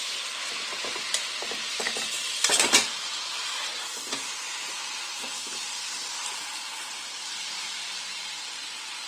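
Pork leg searing in hot lard in an aluminium pot, the fat sizzling steadily. About two and a half seconds in, a short louder clatter with a burst of sizzle as the meat is turned over with a fork.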